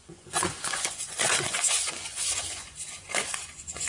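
A small cardboard product box being handled: a few quiet scrapes and rustles of paperboard, with three short sharp clicks about half a second, one and a half seconds and three seconds in.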